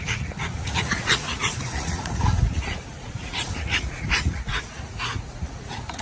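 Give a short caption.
An American Bully dog panting hard in short irregular breaths, from the exertion of chasing a flirt pole lure.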